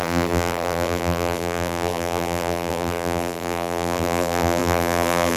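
Surf washing and breaking on the rocky shoreline, with wind buffeting the microphone. It grows a little louder and hissier near the end as a wave breaks on the rocks.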